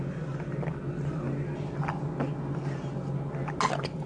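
Steady low electrical hum of an open refrigerator running, with a single sharp click near the end.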